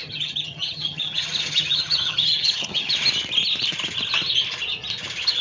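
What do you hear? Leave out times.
Baby chicken chicks and ducklings peeping, a steady stream of short high-pitched cheeps.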